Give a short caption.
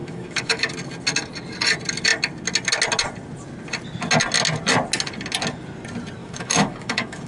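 Irregular small clicks, taps and rubbing as a handbrake cable and its fittings are handled and pushed into place against a metal bracket under a car, in scattered clusters.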